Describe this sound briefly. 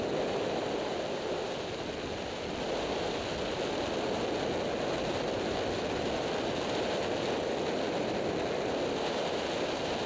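Steady wind rush over the microphone of a Yamaha FZ6-R motorcycle riding at highway speed, a loud even hiss that swells and eases slightly.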